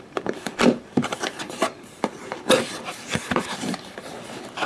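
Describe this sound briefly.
Hands opening a small cardboard product box and handling what is inside: cardboard scraping and rustling, the wrapping crinkling, and several sharp clicks and knocks as the flaps and inner tray move.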